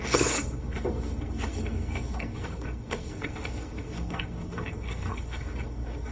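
A person biting into a turkey-and-cheese burger about half a second in, then chewing it steadily: a faint run of small, irregular clicks.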